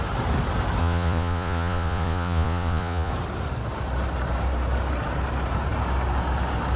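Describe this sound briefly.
T-40AM tractor's air-cooled four-cylinder diesel running steadily as the tractor drives slowly along a rough track.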